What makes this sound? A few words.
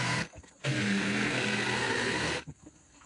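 jigsaw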